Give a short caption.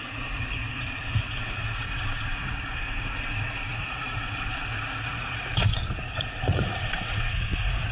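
Underwater sound picked up through a camera's waterproof housing: a muffled low rumble and hiss of moving water, broken by a few sharp clicks and knocks.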